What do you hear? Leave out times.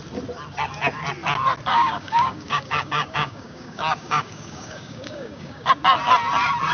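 A flock of domestic geese honking.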